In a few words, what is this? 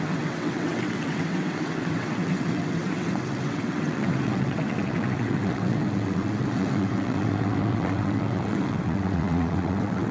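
ship engine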